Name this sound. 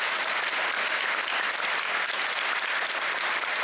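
audience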